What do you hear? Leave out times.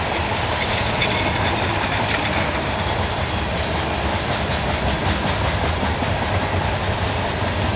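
Norfolk Southern freight cars rolling steadily past, their wheels clicking now and then over rail joints.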